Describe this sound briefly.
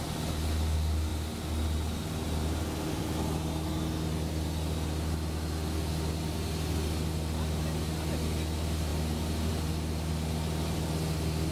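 Cessna light aircraft's piston engine and propeller at full power, a steady low drone heard inside the cabin through the takeoff roll and climb-out.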